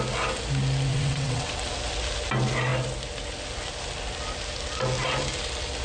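Shredded hash browns and cheese sizzling on a hot flat-top griddle while a metal spatula and a steel scraper fold them, with a handful of sharp scrapes and taps of the blades on the griddle plate.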